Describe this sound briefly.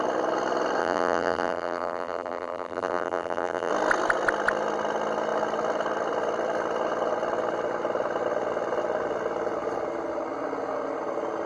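An engine running steadily, its pitch slowly rising and falling.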